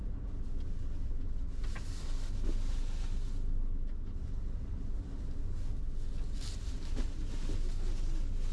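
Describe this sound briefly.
Parked car with a steady low rumble, as grocery orders are loaded into the back seat through the open rear door.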